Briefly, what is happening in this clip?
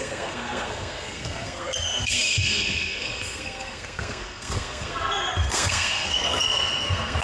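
Badminton play on a wooden sports-hall floor: sharp racket strikes on the shuttlecock, sneakers squeaking on the court, and players' voices around the hall.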